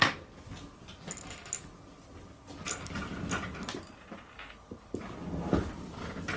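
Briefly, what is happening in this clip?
Plastic K'nex pieces handled and snapped together: scattered light clicks and soft rustling.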